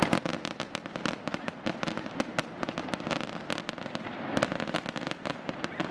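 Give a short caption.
Aerial fireworks display.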